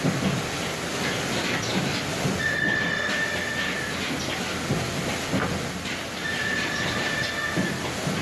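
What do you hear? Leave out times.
Woodworking factory machinery running steadily with a loud hiss, and boards knocking as they are handled.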